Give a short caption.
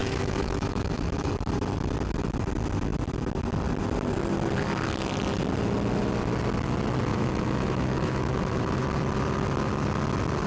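Suzuki SV650's V-twin engine running at highway speed under wind rush, its pitch creeping slowly up as the bike keeps accelerating.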